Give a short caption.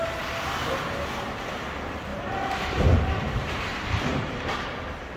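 Ice hockey play heard in a rink: a steady noisy wash of skates and sticks on the ice.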